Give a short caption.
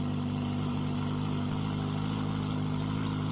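Two Ferrari 488 twin-turbo V8s cold-starting one after the other.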